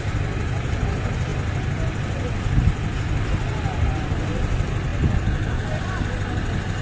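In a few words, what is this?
crane engine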